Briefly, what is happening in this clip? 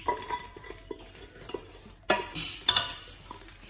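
Cooked goat meat being tipped from one stainless steel pot into another and stirred into a thick palm-oil sauce with a wooden spatula: scattered knocks and clinks of pot against pot and wet scraping and stirring.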